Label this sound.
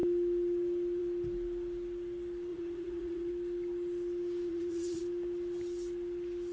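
singing bowl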